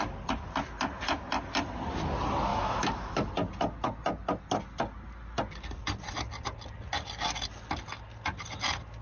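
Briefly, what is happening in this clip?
Steel pry bar jabbing and scraping against a rusty truck frame.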